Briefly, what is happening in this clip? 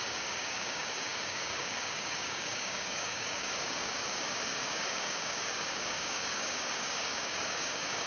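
Waterfalls pouring down rock ledges: a steady, full rush of falling water, its tone shifting slightly a few times.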